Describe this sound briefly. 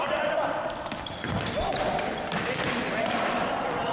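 Ball hockey play on a hardwood gym floor: plastic sticks clacking and the ball knocking against the floor and sticks, many sharp knocks throughout, echoing in the hall, with players' voices calling out between them.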